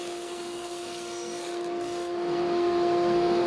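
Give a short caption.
Table saw running steadily while small wood pieces are crosscut, the blade's tone holding level with the cuts.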